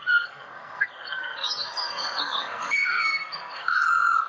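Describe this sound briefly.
Pied butcherbirds singing: clear whistled notes and pitch slides, with bursts of quick rattling notes. Several birds overlap throughout.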